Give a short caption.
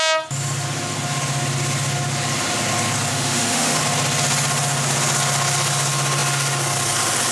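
Diesel-electric CC 205 locomotives of a long coal train.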